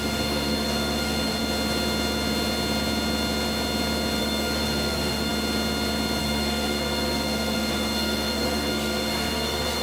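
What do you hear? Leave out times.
Cessna 172's piston engine and propeller droning steadily in the cabin, a constant hum with several fixed tones.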